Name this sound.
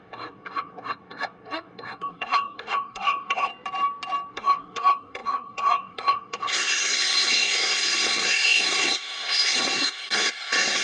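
belt sander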